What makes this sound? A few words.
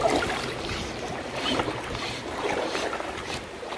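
river water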